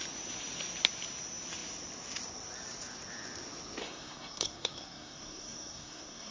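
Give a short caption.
Steady high-pitched insect drone, with sharp snaps and rustles of feet moving through tall grass and brush.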